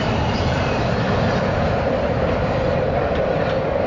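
Double-stack container freight train rolling past close by: a steady, loud rumble and rattle of the well cars' wheels on the rails.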